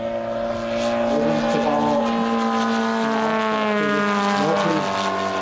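Engine of a large radio-controlled Pitts aerobatic biplane in flight, running steadily at high throttle with a buzzing drone. It grows louder toward the middle and eases a little near the end as the plane passes, its pitch sinking slightly.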